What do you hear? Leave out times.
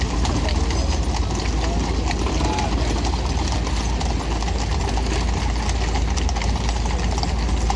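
Busy street ambience: indistinct chatter of passers-by, some in foreign languages, over a steady low rumble, with many small knocks throughout.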